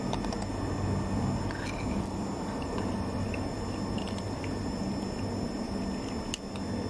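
Kittens crunching dry cat food from a bowl: small scattered chewing clicks, with one sharper click about six and a half seconds in, over a steady low hum.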